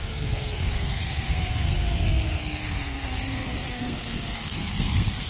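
Zipline trolley pulleys whining along the steel cable, the whine falling steadily in pitch as the rider slows toward the landing platform and fading about halfway through. Wind rushes and buffets over the microphone throughout.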